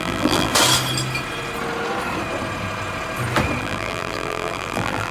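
An automated side-loader garbage truck idling while its lifting arm works, emptying a wheelie bin into the hopper and setting it back down. A loud rattling burst about half a second in as the bin is tipped, and a sharp knock about three seconds in.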